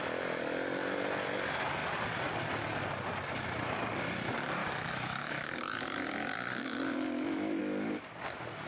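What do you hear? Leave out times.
SWM 300 enduro motorcycle's single-cylinder four-stroke engine heard from on board, revving hard with its pitch sweeping up through the gears and falling back again and again.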